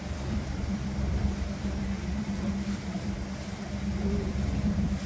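A tour boat's motor running at a steady cruise: a constant low drone with a steady hum in it.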